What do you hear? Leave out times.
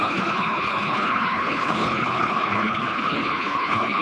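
Tyres squealing continuously as drift cars slide on concrete, the squeal wavering slightly in pitch, with engine noise running underneath.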